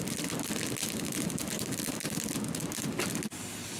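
Blazing wood campfire crackling and popping with many sharp snaps. The crackling stops suddenly about three and a half seconds in, leaving a quieter steady hiss.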